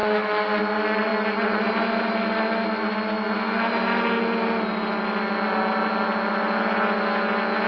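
Quanum Venture quadcopter's brushless motors and propellers hovering, a steady buzzing drone hum heard from the camera mounted on its underside, the pitch wavering slightly as it holds position.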